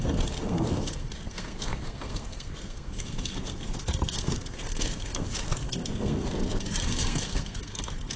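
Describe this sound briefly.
Mountain bike ridden along a dirt trail: tyres running over the ground and the bike rattling and knocking over bumps, with wind buffeting the action camera's microphone.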